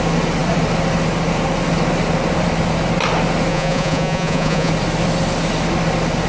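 Steady hum of running machinery with a low drone, and one sharp knock about halfway through.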